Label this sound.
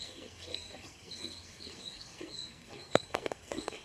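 bird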